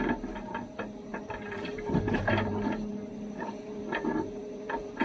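Rottne F13-C forwarder's crane laying logs onto the load. Under a steady hydraulic and engine whine, wooden logs knock and clunk against each other as they settle, with a louder run of knocks near the end.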